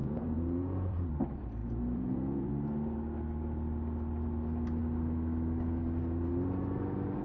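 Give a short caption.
Classic Mini's A-series engine heard from inside the cabin, pulling through the gears.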